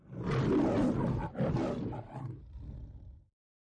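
The MGM logo's lion roar: two loud roars, the second beginning about one and a half seconds in and trailing off by about three and a half seconds.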